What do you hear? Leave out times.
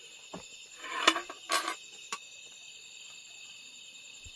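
Crickets chirping steadily.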